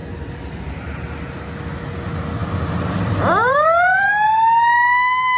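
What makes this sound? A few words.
siren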